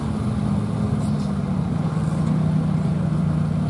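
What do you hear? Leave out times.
Mega trucks' engines running and revving as they drive through a grassy mud field, the blue truck's diesel blowing black smoke.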